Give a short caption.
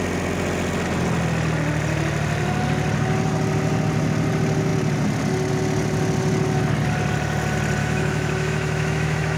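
Yanmar FX24D compact tractor's diesel engine running steadily under load, driving a PTO flail mulcher through the grass.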